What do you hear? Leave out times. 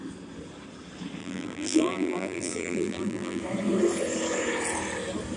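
Hobby stock race cars' engines running laps around a dirt oval, heard from the grandstand.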